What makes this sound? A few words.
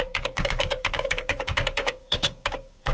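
clicks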